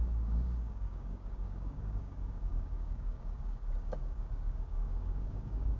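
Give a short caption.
Low, steady road and engine rumble of a moving car, heard from inside the car.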